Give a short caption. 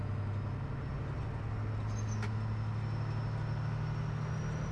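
Semi truck's diesel engine pulling steadily in seven low, heard from inside the cab, with a faint high whine that rises slowly.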